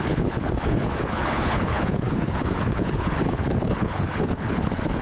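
Wind buffeting the camcorder microphone over the steady rumble of a moving road vehicle.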